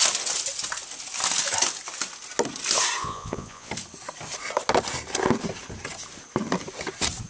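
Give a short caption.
Rustling and scattered knocks and creaks of someone moving about on wooden boards in the dark with the camera in hand.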